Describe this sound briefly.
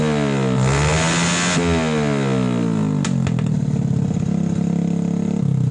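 Suzuki Smash motorcycle's stock single-cylinder four-stroke engine revved through a homemade racing exhaust, loud.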